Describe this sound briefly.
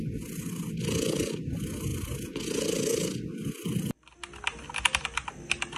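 A cat purring close up, a low rumble that swells and eases with each breath.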